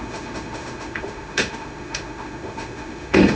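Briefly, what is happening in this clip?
Plastic clips of a GTX 295 graphics card's cooler cover clicking as a screwdriver pries the cover loose from the heatsink: a handful of short, sharp clicks.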